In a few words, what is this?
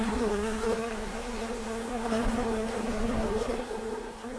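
bees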